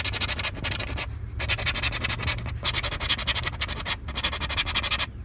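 Scratch-off lottery ticket being scraped with a small metal-tipped scraper: a rapid run of rasping strokes as the coating comes off the numbers, broken by a couple of short pauses.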